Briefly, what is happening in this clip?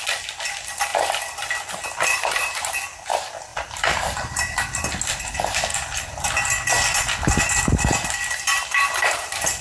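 A French bulldog eating fast from a stainless steel bowl: a long run of quick clinks and scrapes of food and teeth against the metal.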